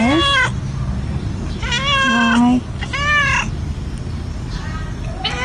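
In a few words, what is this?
cat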